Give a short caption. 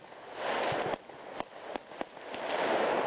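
Hissing and crackling with scattered sharp pops.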